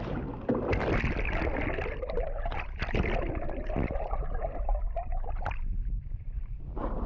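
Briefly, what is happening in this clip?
Water sloshing and gurgling at the boat's side, with scattered knocks and splashes, while a hooked marlin is held alongside to be filmed in the water.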